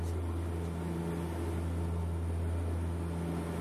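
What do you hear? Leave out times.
Steady drone of a light propeller aircraft's engine heard inside the cabin: a strong low hum with a few steady tones above it.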